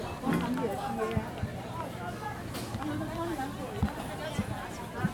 Vender greeting and butcher beating the pork. 攤販招呼與屠夫敲擊肉片